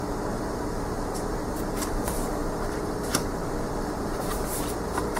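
Tarot cards being handled: faint slides and light taps of smooth cardstock as the cards are moved and laid down, starting about a second in, over steady background noise.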